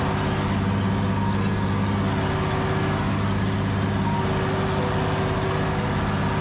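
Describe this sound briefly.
Zetor tractor's diesel engine running steadily under load while pulling a disc harrow across a field, with an even, unchanging engine speed. The muffler has a hole in it, so the exhaust note is rougher and louder than normal.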